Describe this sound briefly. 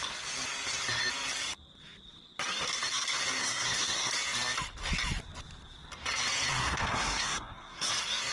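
Makita cordless brush cutter with a metal grass-cutting blade running and cutting through long grass, stopping short a few times.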